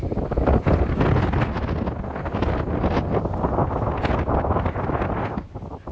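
Strong wind buffeting the phone's microphone: a loud, rough rumble that swells and drops with the gusts and eases briefly near the end.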